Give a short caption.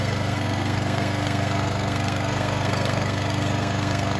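Briggs & Stratton 6 HP Quantum single-cylinder four-stroke engine on a Craftsman push mower running steadily at idle.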